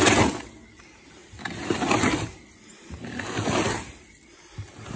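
Galvanized arm of an Osborne Big Wheel hog feeder pushed by hand around the feed pan, scraping and rustling through the feed four times, about every two seconds. It is being spun to let feed run down from the hopper and cover the bottom of the pan.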